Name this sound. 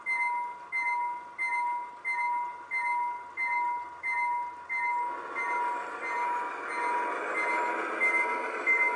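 model train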